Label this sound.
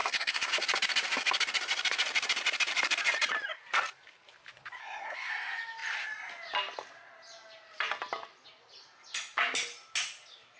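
handsaw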